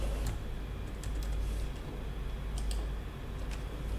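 Irregular keystrokes on a computer keyboard, a few scattered clicks at a time, over a steady low hum.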